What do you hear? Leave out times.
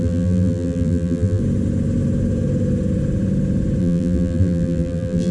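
Refrigeration vacuum pump running steadily, evacuating a refrigerator's sealed refrigerant system through a hose.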